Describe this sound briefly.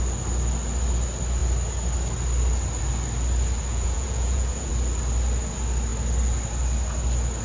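Steady high-pitched insect chorus, crickets or similar summer insects, over a low steady rumble.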